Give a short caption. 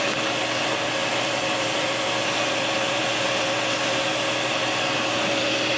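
Electric air blower running steadily, forcing air into a forge fire: a constant whine over a rushing hiss.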